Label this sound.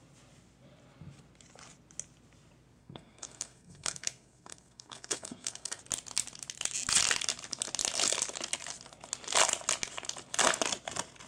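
foil wrapper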